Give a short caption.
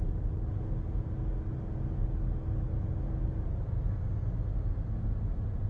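Steady low rumble of driving noise, engine and tyres on the road, heard from inside a van's cabin while it cruises along.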